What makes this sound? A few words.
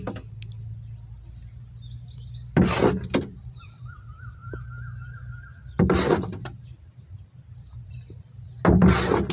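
ladle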